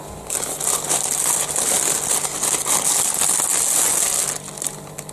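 Crisp lettuce leaves crinkling and being torn by hand. The dense crackling starts about half a second in and stops shortly before the end.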